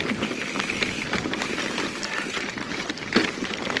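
Mountain bike rolling fast over a rocky trail: tyres crunching over rock and dirt, with frequent rattling knocks from the bike and a sharper knock about three and a half seconds in.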